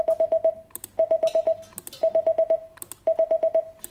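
Morse code for the number five: five short beeps (five dits) of one steady tone, heard four times in a row, about one group a second.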